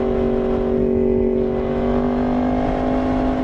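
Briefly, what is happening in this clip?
Yamaha R1's inline-four engine running at a steady highway cruise, under heavy wind rush over the microphone.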